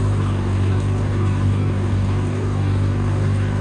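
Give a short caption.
Mahindra Arjun tractor's diesel engine running steadily while driving across a tilled field, heard close up from the driver's seat, with an even pitch and no change in speed.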